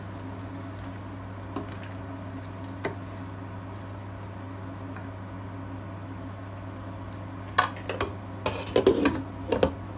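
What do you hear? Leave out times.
Kitchen clatter from pans and utensils on a cooktop: scattered sharp clicks and knocks over a steady low hum.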